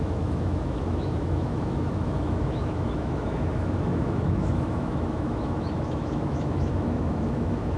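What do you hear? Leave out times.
Steady low hum of city traffic.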